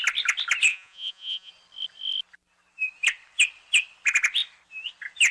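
Songbird singing: rapid sharp chirps and short whistled notes, including a run of several even, repeated notes. There is a brief pause about two and a half seconds in, then more sharp chirps.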